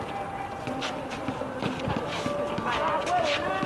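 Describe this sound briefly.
Basketball game on an outdoor court.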